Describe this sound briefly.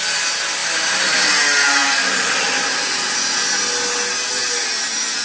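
Angle grinder with a cutoff wheel cutting through welded-on steel frame tubes, a steady grinding whose motor pitch dips and wavers as the wheel bites into the metal.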